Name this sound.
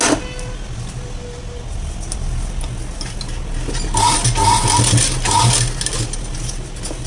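sewing machine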